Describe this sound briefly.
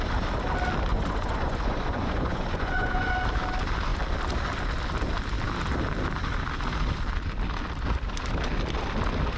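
Wind buffeting the microphone over the rumble of a mountain bike's knobby tyres rolling on hard-packed snow, with the bike rattling and clicking over bumps.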